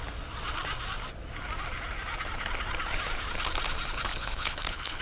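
Baitcasting reel being wound in steadily, with a low, steady rumble of wind on the microphone.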